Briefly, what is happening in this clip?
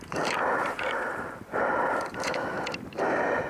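A mountain biker breathing hard while climbing, loud breaths in and out in a steady rhythm close to the microphone.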